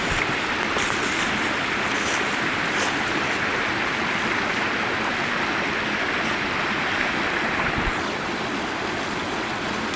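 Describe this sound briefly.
Mountain creek rushing over granite boulders in small cascades.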